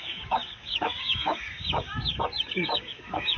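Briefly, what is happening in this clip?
Day-old chicks peeping continuously in quick, short high chirps, several overlapping, with a mother hen clucking low among them.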